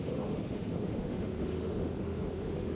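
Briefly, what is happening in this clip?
Small motorcycle engine running steadily at cruising speed while riding, heard from the rider's own bike.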